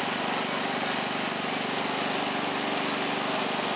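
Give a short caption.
Garden pulling tractor's engine running steadily at an unchanging speed, without revving.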